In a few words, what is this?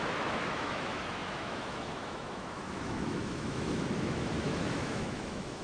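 ocean waves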